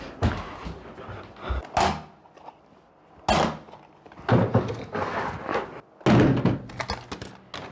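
A door bangs, then comes a series of knocks and clatters from plastic video cassette boxes being handled.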